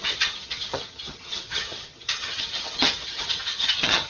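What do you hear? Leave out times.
Nylon fabric and webbing loops rustling and sliding as they are fed round a folding wagon's frame, with irregular light taps and scrapes.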